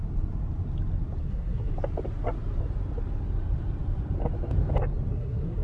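Steady low road and engine rumble inside a moving car's cabin.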